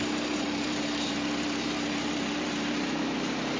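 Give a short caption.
Woodland Mills HM130MAX portable band sawmill running under load, its engine steady and the band blade sawing through a log.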